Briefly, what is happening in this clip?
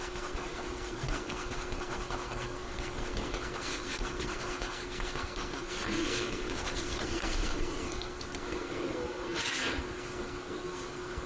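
Coloured pencil scratching lightly on drawing paper in short shading strokes, faint, over a steady low hum.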